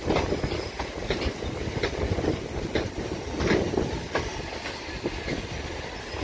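Southern Class 377 Electrostar electric train moving along the track, its wheels knocking over rail joints in an uneven clickety-clack over a low rumble. A faint, brief high wheel squeal comes in near the end.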